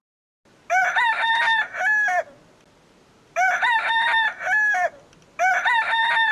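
Rooster crowing three times, each crow about a second and a half long and all three of the same shape, the first coming about half a second in.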